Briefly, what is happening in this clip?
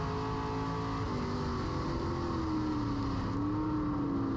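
Semi late model race car's V8 engine at racing speed.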